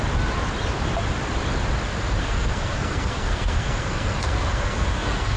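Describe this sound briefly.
Outdoor ambience dominated by a steady low rumble of wind on the microphone.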